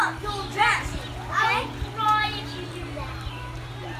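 Young children's high-pitched voices calling out at play, about four short calls in the first half, over a steady low hum.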